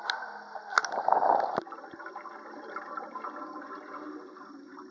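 Swimming-pool water splashing loudly for under a second, about a second in, as the microphone goes under the surface; then a steadier, quieter underwater sound of water and exhaled bubbles.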